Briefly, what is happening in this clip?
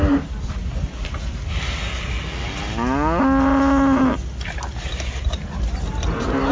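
Zebu cattle mooing.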